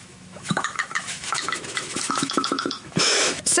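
Small heart-shaped glass jar clinking and tapping as it is handled and set down, a string of light clicks and short clinks.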